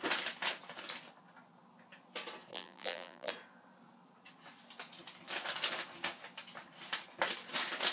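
Plastic bag of frozen breaded fish nuggets crinkling and rustling as a hand reaches in and pulls pieces out, in irregular bursts of crackling with short pauses between.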